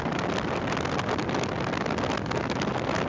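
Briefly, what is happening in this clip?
Wind buffeting the microphone on a moving motorcycle, with steady road and vehicle noise underneath.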